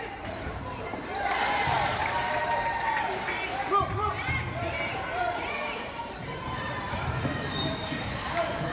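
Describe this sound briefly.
A basketball bouncing on a gym's hardwood court during play, with voices of players and spectators calling out through the hall.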